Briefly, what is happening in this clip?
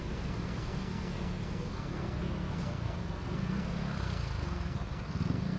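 Street traffic: motorcycle and car engines running past, with swells in the engine rumble as vehicles go by, amid the indistinct voices of people on the sidewalk.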